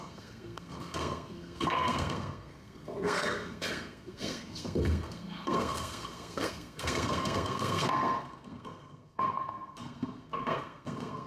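An empty plastic water bottle crinkling and clattering on a wooden floor as a puppy bites, pushes and chases it, in irregular bursts with sharp clicks between.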